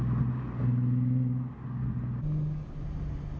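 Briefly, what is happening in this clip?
Infiniti G37's 3.7-litre V6 breathing through an ARK Grip exhaust while the car drives, recorded close to the tailpipes: a steady low exhaust drone that steps to a new pitch a few times as the revs change.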